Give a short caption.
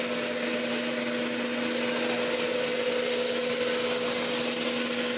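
1.2 m LDPE blown film extruder line running: a steady low machine hum with a steady high whine over it.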